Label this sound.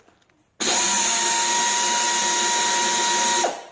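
air drill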